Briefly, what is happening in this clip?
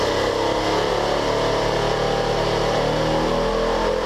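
R12 12-rotor Wankel rotary engine running on a carburettor in a low-power dyno test, held below about 2000 rpm by the carburettor's flow.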